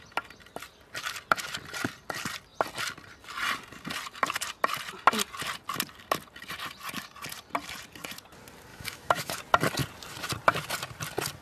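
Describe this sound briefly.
Fresh pepper and tomato being ground with a pestle in a ridged earthenware grinding bowl (asanka).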